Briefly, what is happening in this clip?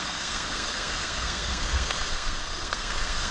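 River water rushing steadily past, an even hiss of flowing current with a low rumble underneath.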